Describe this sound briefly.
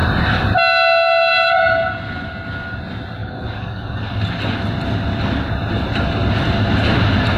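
Diesel-hauled passenger train passing.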